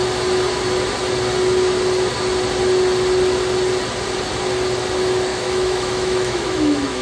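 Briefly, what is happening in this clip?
Hurricane Black Box CNC vacuum hold-down unit running with both motors on, a loud steady whine over rushing air as it pulls suction through the open table zones.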